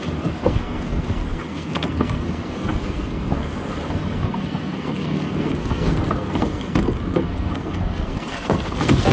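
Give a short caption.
Water lapping and splashing against a plastic sit-on-top kayak's hull, with wind on the microphone.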